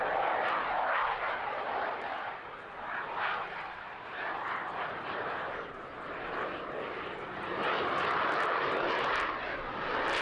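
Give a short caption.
Loud jet noise from an F-16 Fighting Falcon's Pratt & Whitney F100 afterburning turbofan in flight, a steady rushing roar that swells and fades.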